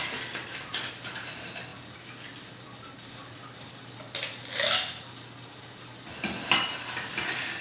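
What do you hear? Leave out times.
Metal scoop digging into a bowl of ice cubes and tipping ice into tall glasses.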